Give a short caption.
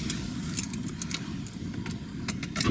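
Keys jangling and small clicks of handling.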